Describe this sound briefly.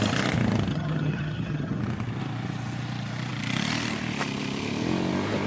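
ATV engine running at low revs.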